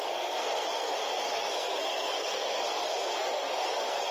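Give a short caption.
Floodwater rushing steadily over the bank of a pan, an even, unbroken noise. A faint steady high whine runs under it.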